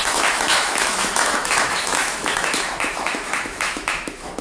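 Audience applauding, the clapping thinning out and dying away toward the end.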